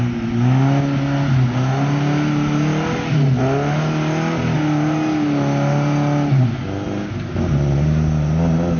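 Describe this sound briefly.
1994 Toyota pickup truck engine revving hard in repeated surges, its pitch climbing and dropping as it churns through mud, over a steady hiss of tyres and mud.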